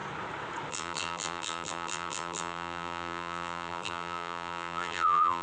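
Small caged parrots calling: first a quick run of about seven short, sharp chirps, then near the end a loud warbling whistle that bends up and down in pitch. A steady hiss runs underneath.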